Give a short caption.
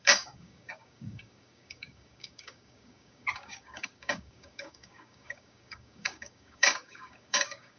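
Small plastic and metal parts of a model train truck clicking and tapping against each other and the tabletop as the truck is handled and put back together: irregular sharp clicks, a dozen or more.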